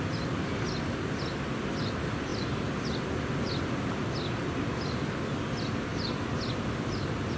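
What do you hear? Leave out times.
Steady rumble of road traffic, with a bird giving short, high, falling chirps over and over.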